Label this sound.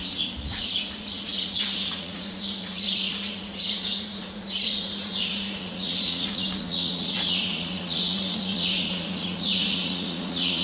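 bird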